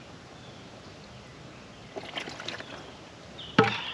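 Pond water sloshing and splashing as hands work in a small garden pond beside a plastic bucket. The splashing starts about two seconds in, and two sharp knocks come near the end.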